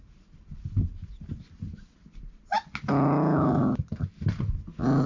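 Four-week-old Irish Setter puppies vocalising: a loud, drawn-out growly howl lasting about a second, starting about three seconds in, and a shorter one near the end, over soft scuffling of paws on bedding.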